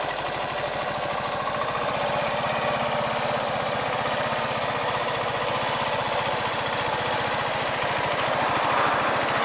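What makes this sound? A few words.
motorcycle engine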